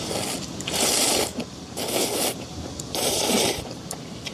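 A man slurping ramen noodles: three long, noisy slurps a little over a second apart.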